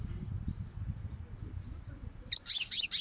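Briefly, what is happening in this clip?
A songbird sings two phrases of rapid, falling twittering notes.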